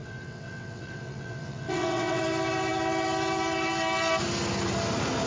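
Train approaching with a low rumble. About one and a half seconds in, the locomotive's Nathan K5LLA five-chime air horn sounds one loud chord held for about two and a half seconds. It cuts off as the locomotive rushes past the crossing with rolling wheel noise.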